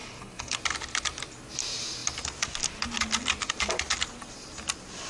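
Computer keyboard typing: an irregular run of quick keystrokes starting about half a second in and stopping shortly before the end.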